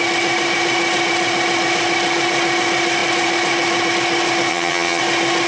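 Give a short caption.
Electric starter cranking a Detroit Diesel 6-71 two-stroke inline-six, a loud, steady whine that never catches.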